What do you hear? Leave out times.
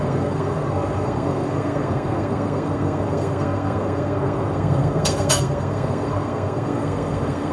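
A steady droning hum.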